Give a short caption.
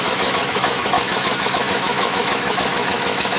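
Single-cylinder stationary diesel engine running steadily with a fast, even beat. It belt-drives a small rice huller that is milling paddy.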